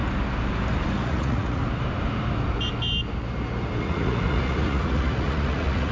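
Highway traffic passing close by: trucks and cars with steady engine and tyre noise. A vehicle horn gives two short toots about two and a half seconds in.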